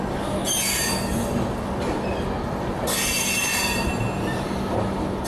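Passenger train's steel wheels squealing against the rails as it moves slowly out of the station, in three separate squeals about a second long over a steady rolling rumble and hum.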